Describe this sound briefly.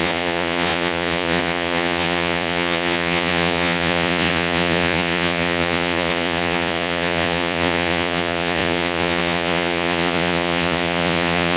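Heavy rain pouring down, a loud, steady rushing hiss.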